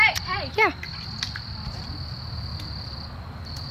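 Insects trilling in one steady high-pitched note, breaking off briefly a little after three seconds in.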